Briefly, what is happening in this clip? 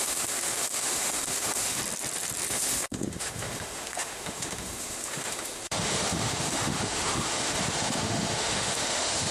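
Bicycle riding noise: freewheel ratchet clicking with rattles and knocks from the bike over a paved path.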